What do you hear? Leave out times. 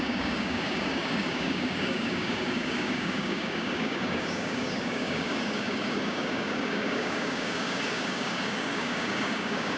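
EU07 electric locomotive and Intercity passenger coaches rolling past at a slow approach speed.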